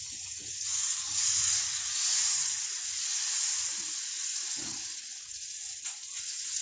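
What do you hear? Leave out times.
Dosa batter sizzling on a hot tava as it is poured and spread out in circles with a ladle.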